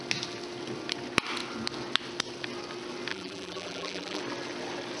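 Beef sizzling in hot grease in a pan, a steady frying hiss over a low hum, with several sharp clicks and pops in the first three seconds.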